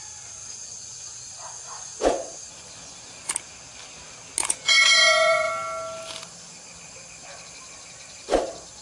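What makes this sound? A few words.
metal clang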